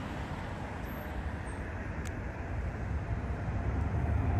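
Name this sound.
road traffic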